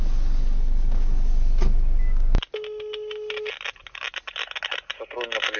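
Steady vehicle noise with a low hum, cut off abruptly about two and a half seconds in. Then, over a phone's loudspeaker, one ringback tone: a steady single tone lasting about a second while the call to the police duty line rings. Faint voices follow on the line.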